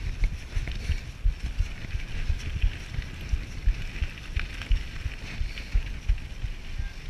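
Mountain bike riding fast down a rocky singletrack: tyres crunching and rattling over stones and the bike jolting, heard as an irregular low rumble of thuds over a steady hiss, with a few sharp knocks about five seconds in.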